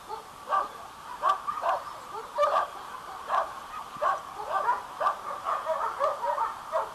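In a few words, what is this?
dog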